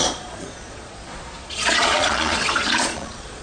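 A hand squeezing and swishing ingredients in watery liquid in a stainless steel pot: a brief splash at the start, then a longer slosh of water from about two seconds in to about three seconds in.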